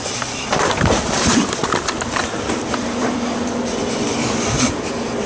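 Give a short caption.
Handling noise as the recording device is moved about.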